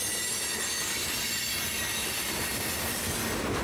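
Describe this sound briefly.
Freight cars of a mixed freight train rolling past close by on a curve: steady noise of steel wheels on rail.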